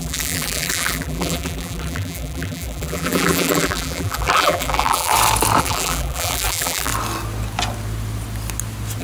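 Plastic packaging crinkling and tearing in short bursts as it is handled and pulled open, the loudest bursts about three and a half seconds in and from four and a half to six and a half seconds in, over a faint steady hum.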